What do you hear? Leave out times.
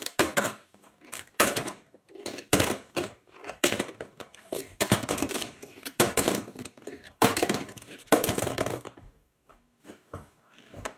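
Die-cast toy cars dropped one after another into a plastic bin, clattering against the plastic and against each other.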